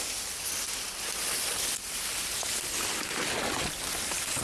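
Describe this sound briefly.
Dry reeds and willow brush rustling and crackling.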